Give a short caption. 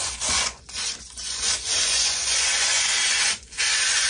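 Clear plastic protective film being peeled off the front panel of a Shopify Counter, giving a steady rasping hiss.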